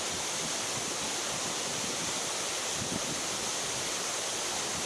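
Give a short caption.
Waterfall pouring: a steady, unbroken rush of falling water.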